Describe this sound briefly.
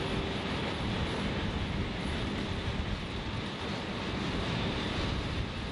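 Container freight train's loaded flat wagons rolling past, a steady loud rumble and clatter of wheels on rail, with faint high wheel squeal coming and going.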